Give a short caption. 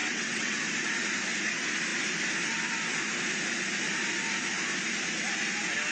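Loud, steady rush of water pouring through open dam spillway gates, with faint voices underneath.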